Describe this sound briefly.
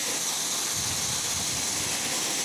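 Dry ice blaster nozzle blasting painted car bodywork at 60 PSI air pressure: a continuous loud hiss of compressed air and dry ice, steady in level, with an irregular low pulsing underneath.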